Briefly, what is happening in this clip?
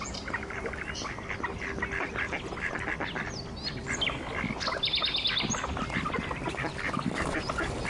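Ducks calling among chirping birds, with many short, high calls scattered throughout.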